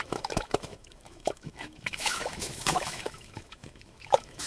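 Water splashing and sloshing in an ice-fishing hole as a lake trout thrashes and is lifted out by hand, in irregular sharp slaps, the loudest near the end.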